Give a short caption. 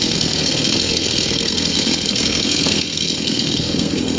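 Chainsaw running steadily at an even pitch.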